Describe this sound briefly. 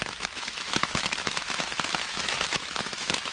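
Downpour of rain falling steadily on a camping tarp, with many separate drop hits.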